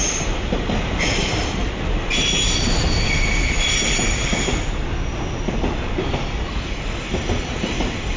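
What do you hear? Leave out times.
Freight train rolling through slowly, a steady low rumble of wagons on the rails with spells of high-pitched wheel squeal.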